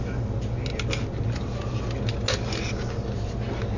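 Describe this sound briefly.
Epoxy dispensing gun being squeezed to inject epoxy into a drilled anchor hole in concrete, its trigger and plunger giving scattered clicks.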